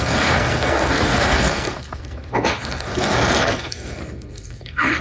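Thin plastic takeout bag rustling and crinkling as a hand rummages in it and pulls a cup out, in uneven bursts, with a short sharp click about five seconds in.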